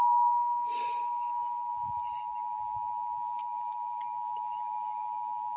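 Emergency Alert System two-tone attention signal (853 and 960 Hz sounded together): a steady, harsh dual tone that starts abruptly and holds without a break. It heralds an emergency alert broadcast, here a flash flood warning. It comes through a TV speaker.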